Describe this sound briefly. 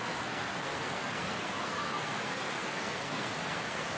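Steady rushing of a fast mountain river running over rocks.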